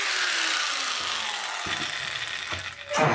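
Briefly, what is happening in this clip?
Corded jigsaw cutting through PVC pipe held in a vise.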